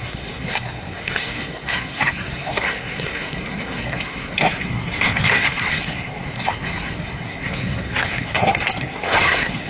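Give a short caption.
Hands and a plastic basket splashing and sloshing through shallow muddy water in irregular bursts, while fish are caught by hand.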